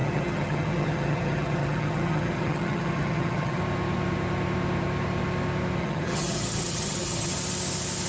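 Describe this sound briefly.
TransPennine Express Class 68 diesel-electric locomotive's V16 Caterpillar diesel idling with a steady low, pulsing drone.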